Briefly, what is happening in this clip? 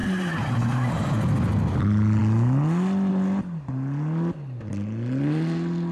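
Rally car engines on snowy stages, revving up and dropping back again and again as the cars shift and lift through the corners.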